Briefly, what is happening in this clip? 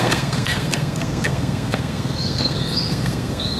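Scattered crackles and clicks of dry leaf litter being stepped on.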